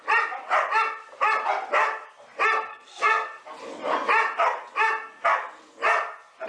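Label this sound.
dog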